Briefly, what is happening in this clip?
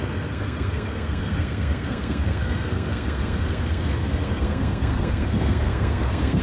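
Freight cars of a long mixed manifest train (tank cars, autoracks, boxcars) rolling past close by. Steel wheels make a steady rolling rumble, with repeated clacks as they cross the rail joints.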